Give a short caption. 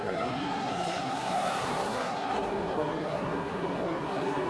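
Several vintage modified race cars racing on a paved oval, their engines rising and falling in pitch as they power down the straights and lift for the turns, with more than one engine heard at once.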